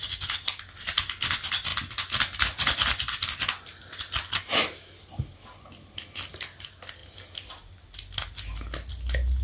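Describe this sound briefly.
A half-diamond lock pick raking and probing the pin tumblers of a Burg Wachter Sapphire 121 CS 50 laminated steel padlock while the lock is being picked.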